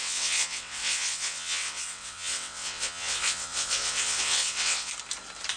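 Melted butter sizzling and crackling in a stainless steel frying pan with nuts frying in it, a dense run of irregular pops that thins out near the end.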